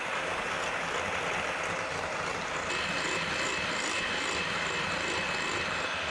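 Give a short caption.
Electric hand mixer running steadily at high speed, its beaters whipping heavy cream in a glass bowl toward soft peaks.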